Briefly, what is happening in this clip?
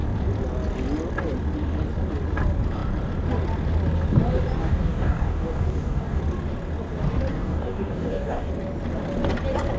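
Road traffic, including a truck, heard from a bicycle riding along a city street: a steady low rumble.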